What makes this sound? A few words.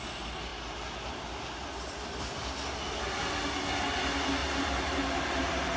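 train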